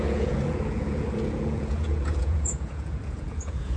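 Outdoor street ambience: a steady low wind rumble on the microphone with road traffic. The out-of-order gate intercom buzzer is tried and gives no buzz or reply.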